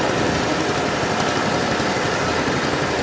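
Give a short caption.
Steady, even background noise with no distinct events, fairly loud and unchanging throughout.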